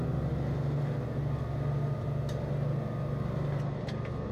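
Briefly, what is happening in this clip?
Steady low mechanical hum, like a building's fan or blower running.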